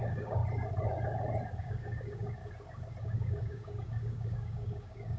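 Truck diesel engine idling, heard from inside the cab, with a steady low drone and some rattle, running so that the air compressor can build brake air pressure after a repair to the air system.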